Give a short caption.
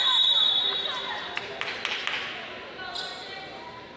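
Indoor volleyball rally in a large gym: sharp smacks of the ball being hit and landing, with players calling out.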